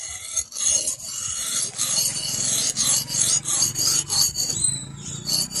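Edge of a hand-forged mini axe head being sharpened on a flat whetstone: steel scraping on stone in quick, repeated back-and-forth strokes.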